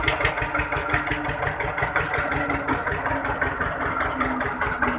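Diesel tractor engine idling steadily, with a rapid, even beat of firing pulses.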